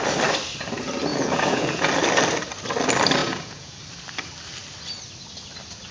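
Rustling swishes of drying paddy rice being pushed and raked with a long-handled hand rake, about four strokes in the first few seconds, then quieter with a few faint ticks.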